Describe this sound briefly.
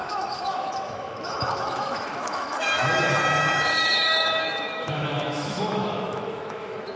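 In-arena basketball game sound: a basketball bouncing on the court amid crowd noise in a large, echoing hall.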